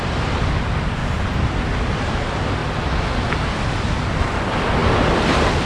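Ocean surf washing onto the beach, with wind buffeting the microphone as a low rumble. The wash swells louder about four and a half seconds in, then falls back.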